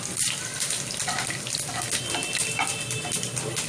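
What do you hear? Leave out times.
Oil sizzling in a kadhai with mustard seeds, cumin, ginger and broken dried red chillies, with many short, sharp crackles as the seeds pop in the hot oil, while a wooden spatula stirs the tempering.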